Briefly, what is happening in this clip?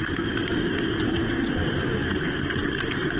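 Model train running along its track with an onboard camera: a steady motor hum and wheel rumble, with a few sharp clicks from the wheels on the rails.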